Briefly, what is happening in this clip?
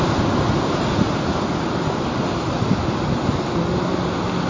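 Wind buffeting the microphone over the wash of breaking surf, with a fishing boat's engine running faintly underneath.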